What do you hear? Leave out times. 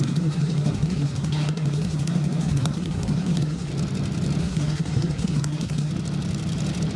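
Rolls-Royce Meteor Mk IVB V12 tank engine, the Merlin-derived 27-litre petrol engine, running steadily on an open display stand.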